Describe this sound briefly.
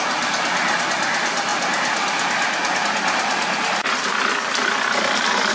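Cement mixer's engine running steadily.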